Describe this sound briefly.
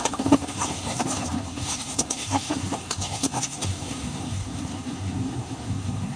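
Metal spatula scraping and clinking against a steel kadai as food is stirred.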